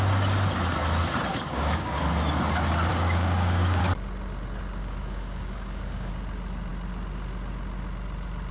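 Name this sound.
diesel engine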